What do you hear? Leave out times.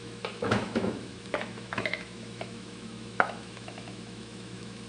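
Wooden spoon scraping and stirring chopped onion and garlic frying in oil in a nonstick pot, with a light sizzle and a steady low hum underneath.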